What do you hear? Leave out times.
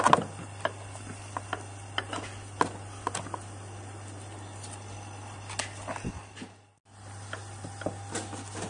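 Scattered knocks and clicks of tools and metal suspension parts being handled while a new rear lower arm bush is worked onto the arm.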